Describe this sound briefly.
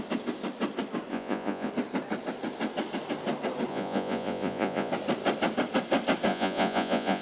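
BR Standard Class 7 'Britannia' steam locomotive 70000, a two-cylinder Pacific, working hard toward the listener with a fast, even exhaust beat that grows louder as it nears.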